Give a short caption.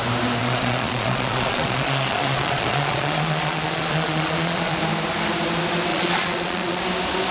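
Shanghai Transrapid maglev train passing at high speed.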